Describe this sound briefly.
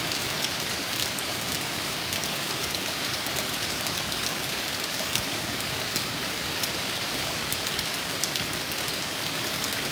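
Steady rain from a passing thunderstorm, with many small, sharp drop ticks scattered through it.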